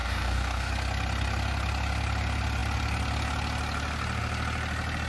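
Steady, low engine drone like a tractor idling, heard as the miniature model tractor drives along pulling its trailer.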